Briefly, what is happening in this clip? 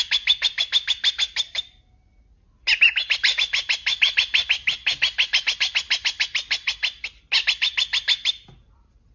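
Cockatiel chirping.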